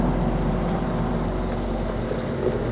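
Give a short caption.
Caterpillar TH407 telehandler's diesel engine running as the machine drives closer.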